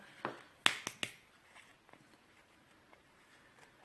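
Small plastic jar of craft mini beads being opened by hand: about four sharp plastic clicks within the first second and a half.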